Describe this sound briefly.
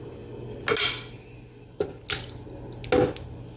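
A kitchen utensil clinking and knocking against a cooking pot of broth, about six separate short clinks with pauses between them.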